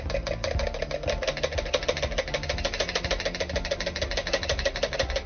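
Electrostatic static grass applicator running as it is shaken over glue, giving a steady, rapid mechanical ticking buzz.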